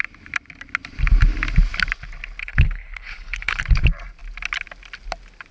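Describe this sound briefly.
Raindrops clicking sharply on the microphone over a motorcycle engine running, with scattered low thuds.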